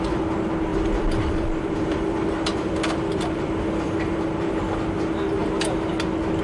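Steady machinery noise with a constant hum and a few light metallic clicks as a wrench works the bolts of a steel concrete-pipe mould. Near the end comes one loud clang of metal on the steel mould that rings on.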